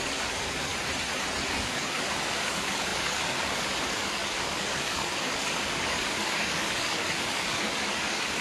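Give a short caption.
Heavy hailstorm: hail and rain pelting down in a dense, steady rush of noise.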